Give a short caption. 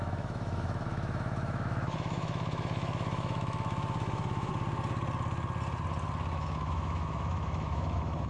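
Two-wheel walking tractor's single-cylinder diesel engine running steadily as it pulls a loaded trailer.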